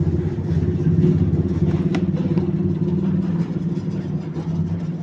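Small 12-volt DC motor pump running, a steady hum with a fast pulsing flutter.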